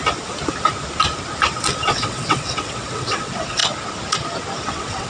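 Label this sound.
tamarind pod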